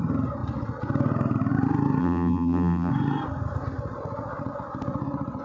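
Small motorcycle engine running close up while riding, its fast firing pulse growing louder about a second in, then easing off.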